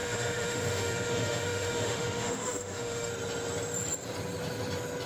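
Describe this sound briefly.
Metal lathe turning a steel tractor rear-axle half shaft, the cutting tool shaving off chips with a steady machining noise and a thin high squeal from the cut.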